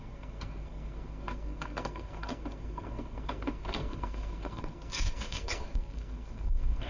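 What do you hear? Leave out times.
Scattered plastic clicks and taps from the ink tank unit of an Epson L3110 printer as it is handled and refitted with hands and a screwdriver.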